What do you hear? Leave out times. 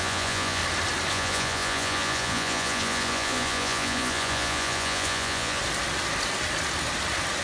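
Steady hissing rush of floodwater flowing along a flooded street.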